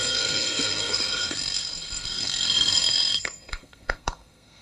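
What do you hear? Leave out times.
Alarm clock ringing steadily.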